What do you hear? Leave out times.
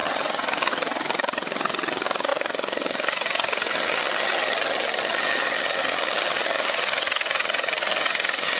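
Westpac rescue helicopter landing, its rotor and turbine running loudly and steadily.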